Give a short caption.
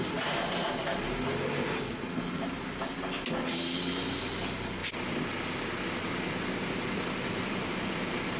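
Front-loading garbage truck's diesel engine running, heard from inside the cab, with a few clanks and short hisses of air along the way.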